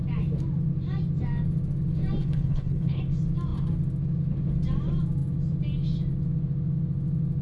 Diesel Multiple Unit, In the train compartment
Binaural recordings, Sony PCM D100+ Soundman OKM II